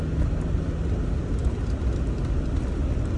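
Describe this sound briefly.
Vehicle driving slowly on a dirt trail, heard from inside the cab: a steady low rumble of engine and tyres, with the engine note stepping up and down a little as the throttle changes.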